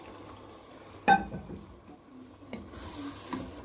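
Fish stock poured into a pot of frying pepper-and-tomato sauce, the sauce sizzling, with a wooden spoon stirring. A single sharp clink comes about a second in, and the hiss grows louder near the end.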